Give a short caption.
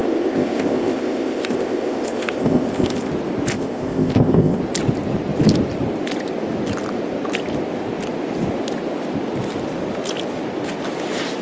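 Steady wash of surf on a beach, with footsteps crunching and squishing in sand.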